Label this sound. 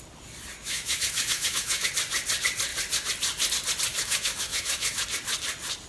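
hands rubbing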